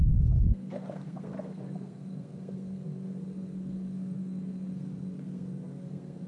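Loud wind rumble on the microphone for under a second, cut off abruptly, then a steady low hum typical of a bass boat's electric trolling motor running, with a few faint clicks soon after the cut.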